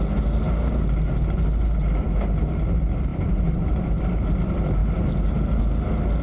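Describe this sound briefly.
Race pickup truck's engine heard on board, running under throttle.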